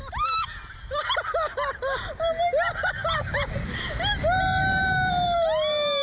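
Two riders on a Slingshot reverse-bungee ride laughing and screaming: quick bursts of laughter, then from about four and a half seconds in two long held screams, one sliding down in pitch near the end.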